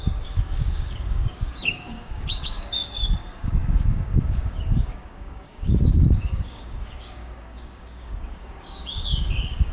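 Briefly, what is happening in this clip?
Small birds chirping on and off in the background. Low thuds and rustles come from paper being folded and handled on a tabletop.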